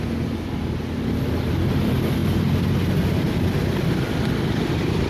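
Street traffic: a steady low rumble of passing motor vehicles, including motorcycle tricycles, cars and a truck.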